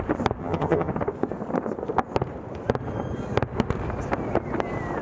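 Fireworks display: aerial shells bursting in quick succession, many sharp bangs and crackles over a continuous rumble.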